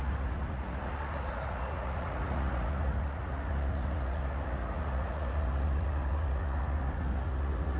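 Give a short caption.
Kenworth T800 semi truck's Caterpillar C15 diesel engine idling steadily.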